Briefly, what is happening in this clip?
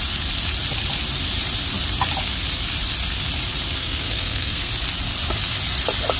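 Pork back ribs and pork belly sizzling steadily on a ridged griddle pan while teriyaki sauce is brushed onto the ribs. A few faint clicks sound now and then.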